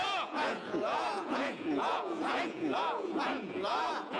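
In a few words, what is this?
chanting crowd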